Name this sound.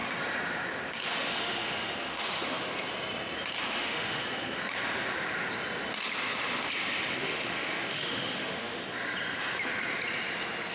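badminton racket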